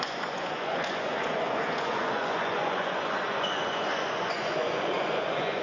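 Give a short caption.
Many small, sharp clicks of celluloid-type table tennis balls hitting bats and tables at several tables at once, over a steady hubbub of voices.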